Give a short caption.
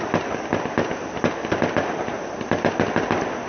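Fireworks going off.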